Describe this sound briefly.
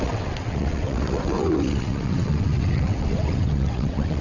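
Wind buffeting the microphone, over small waves lapping at a sandy shoreline.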